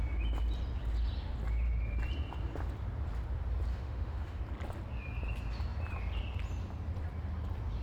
Ascolto il tuo cuore, città. I listen to your heart, city. **Several chapters SCROLL DOWN for all recordings ** - Evening walking without rain in the time of COVID19 Soundwalk
"Evening walking without rain in the time of COVID19" Soundwalk
Chapter LII of Ascolto il tuo cuore, città. I listen to your heart, city
Tuesday April 21th 2020. San Salvario district Turin, walking to Corso Vittorio Emanuele II and back, forty two days after emergency disposition due to the epidemic of COVID19.
Start at 7:22 p.m. end at 4:43 p.m. duration of recording 28’00”
The entire path is associated with a synchronized GPS track recorded in the (kmz, kml, gpx) files downloadable here:
Piemonte, Italia, 21 April 2020, 19:22